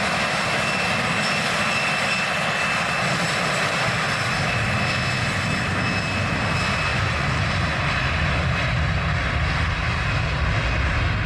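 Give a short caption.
Airbus A320 jet engines spooling up to takeoff thrust.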